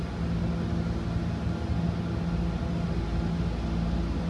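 A motor running with a steady low drone whose loudness wavers slightly, over a low rumble.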